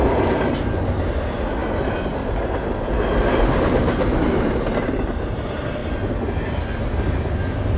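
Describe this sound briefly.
Double-stack intermodal container train passing close by.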